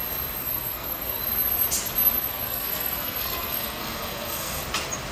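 Diesel lorries and a car passing in street traffic, the lorry engines running steadily under the road noise. There is a short hiss of air, like an air brake, about one and a half seconds in.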